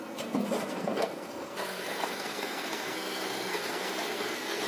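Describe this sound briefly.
Diesel engines of a farm tractor and a backhoe loader running steadily, their pitch wavering slightly as the tractor pulls a soil-laden trolley through mud.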